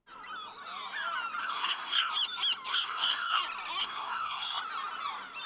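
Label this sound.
seagull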